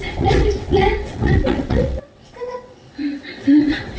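Short, high-pitched wordless vocal sounds, like a baby babbling and a woman cooing, broken by a pause of about a second midway.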